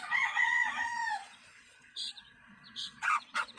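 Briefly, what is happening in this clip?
Chickens in a coop.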